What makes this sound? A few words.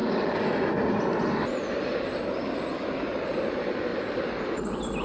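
water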